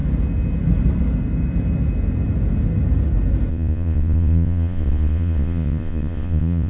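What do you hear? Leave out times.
Airbus A320 jet engines at takeoff thrust, heard from inside the passenger cabin: a loud, steady rumble with a faint steady whine above it.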